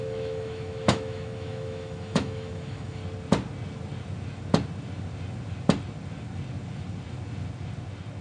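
Five sharp, evenly spaced ticks, about one every 1.2 seconds, over a low steady hum; they stop about six seconds in. A held mallet-instrument chord from the score fades out over the first three seconds.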